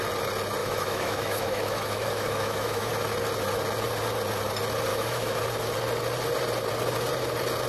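Countertop glass-jar blender motor running steadily at one constant speed, blending a thick mixture of pinto beans, carrots and chopped vegetables.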